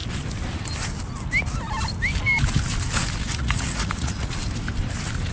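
A Staffordshire bull terrier on the move, heard from a camera strapped to its back: rhythmic pawsteps and rustling through leaf-littered grass over a steady rumble of body movement. A few short bird chirps come about one and a half to two and a half seconds in.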